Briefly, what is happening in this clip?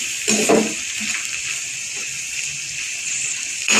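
Sliced bitter gourd half-frying in oil in a wok, a steady sizzle, while a metal slotted spoon stirs it and scrapes and clanks against the pan in scattered bursts.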